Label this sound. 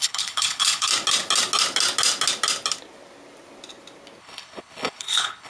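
stirring stick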